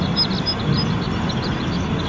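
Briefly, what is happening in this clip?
Kawasaki T-4 jet trainers' twin turbofan engines.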